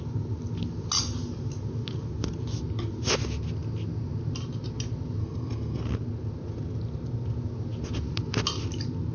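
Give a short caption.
Steel ladle clinking and scraping against a stainless steel plate and pot as rice is pressed down and sodhi stew is ladled over it, in scattered sharp clicks, with a soft squish of rice and a steady low hum underneath.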